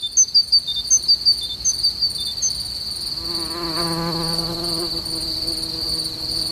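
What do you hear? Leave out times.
Crickets chirring steadily in a meadow, with short high bird chirps scattered over them and a few brief lower-pitched animal calls.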